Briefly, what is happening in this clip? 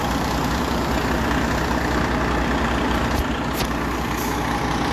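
FDNY fire apparatus diesel engines idling steadily at close range.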